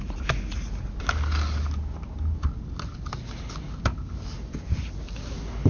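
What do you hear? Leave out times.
Plastic Hot Wheels track pieces being handled and unclipped while a piece is taken out of the layout: faint, scattered light clicks and knocks of plastic.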